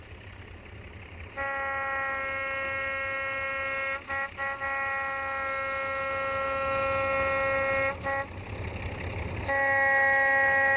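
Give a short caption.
Horn of a Romanian 060-DA (Electroputere LDE2100) diesel-electric locomotive sounding three long blasts on one pitch, each broken by a few brief stutters.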